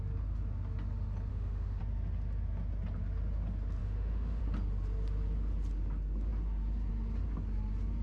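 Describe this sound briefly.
Excavator's diesel engine running steadily, with scattered clanks from the machine as it works.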